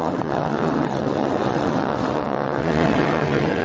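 Motocross bikes racing, their engines revving and running together in a steady mix of engine noise.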